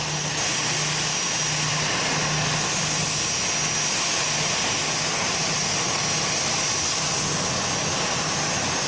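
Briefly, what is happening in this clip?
Airbus A320's twin jet engines running at taxi power close by: a steady jet whine with a high fan tone over a low hum.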